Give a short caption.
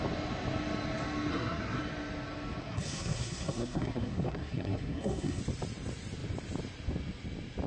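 Electric locomotive hauling a passenger train close by.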